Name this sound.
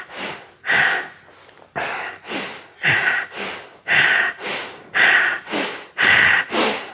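breathing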